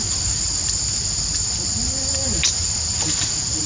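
Steady high-pitched insect chorus in jungle undergrowth, droning without a break, with one sharp click a little past halfway.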